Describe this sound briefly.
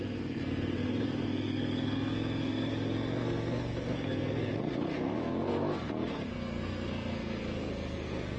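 2018 KTM 1090 Adventure R's LC8 V-twin engine under way on the road.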